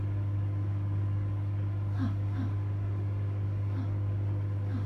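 Microwave oven running with a steady low hum. Short chirps come a few times over it.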